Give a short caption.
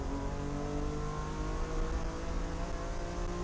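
BMW M3 race car's engine at full throttle through the gears, heard onboard: the pitch climbs as it accelerates and drops sharply at each gear change, with lifts and braking between corners.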